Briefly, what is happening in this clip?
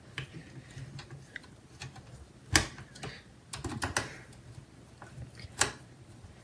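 Irregular clicks and light knocks of a screwdriver and hands working the screws of a CPU heatsink-fan assembly inside a desktop computer case.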